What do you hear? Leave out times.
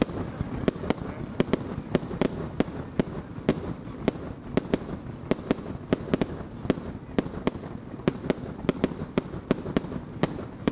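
Fireworks barrage.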